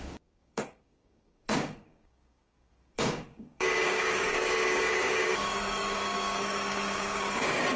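Three sharp knocks, then an electric workshop power tool starts and runs steadily with a humming whine, its tone shifting once partway through.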